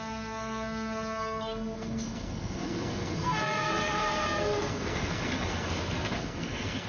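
Diesel locomotive horn sounding one long steady blast that stops about two seconds in, followed by train rumble and wheel clatter. A second, louder horn blast sounds about three and a half seconds in and lasts just over a second.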